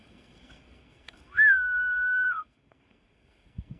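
A person whistling one long, steady note lasting about a second, starting with a quick upward slide and dipping slightly as it ends.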